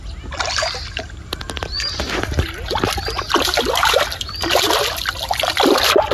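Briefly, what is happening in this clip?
A hooked fish thrashing and splashing at the water's surface in irregular bursts, with water sloshing and dripping as it is drawn in and lifted out. A short dull thump comes late on.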